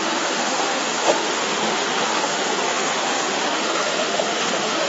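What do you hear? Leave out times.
Steady rush of river water flowing, with a faint high-pitched trill coming and going and a couple of soft ticks.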